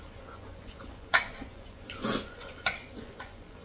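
Spoons ticking against china plates at a meal: a few sharp, separate clinks, about a second apart, with a short softer scrape between them.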